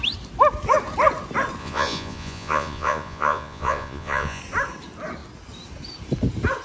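A black and tan working sheepdog barks in a run of short, sharp barks, about two a second, with a brief pause a little past the middle. This is a yard dog using its bark to push sheep in the yards.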